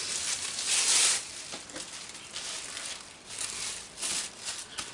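Thin plastic shopping bags rustling and crinkling as they are handled, in uneven bursts, the loudest about a second in.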